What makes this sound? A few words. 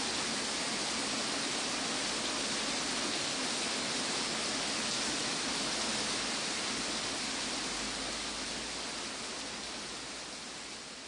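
rain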